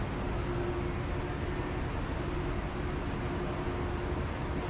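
Steady running noise of a moving vehicle, with a constant low hum.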